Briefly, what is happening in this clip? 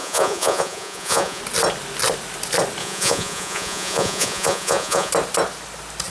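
Broad chef's knife slicing halved onions into half-rings on a wooden cutting board: quick runs of sharp knocks as the blade strikes the board.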